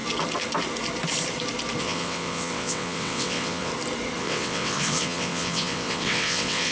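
Small irregular clicks and taps of a plastic spoon against a paper cup of corn salad, with light eating sounds, the loudest click a little past halfway. A faint steady hum runs underneath.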